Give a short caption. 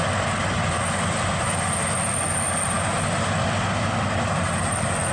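Maxxi Bimo 102L rice combine harvester running steadily as it cuts and threshes standing rice.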